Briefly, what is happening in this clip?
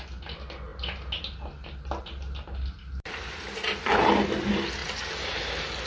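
Pork sausages frying in lard over low heat: a steady sizzle with many fine crackles and pops from the bubbling fat.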